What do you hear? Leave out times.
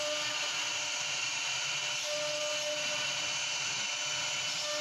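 CNC router spindle running at high speed, its fine engraving bit cutting into a wood panel: a steady, high, hissing machine whine.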